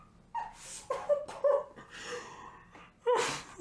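A person laughing in short, breathy bursts, the loudest near the end.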